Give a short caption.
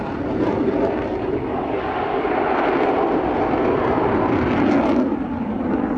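A Dassault Rafale fighter's twin jet engines making loud, continuous jet noise as it manoeuvres through its display.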